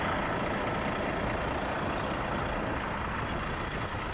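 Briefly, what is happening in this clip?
Heavy road-train truck running: a loud, steady rumble and noise that does not let up.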